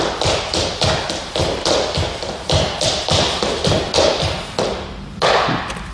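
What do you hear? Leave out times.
Leather dress shoes tapping and stepping on a wooden floor in lezginka dance footwork.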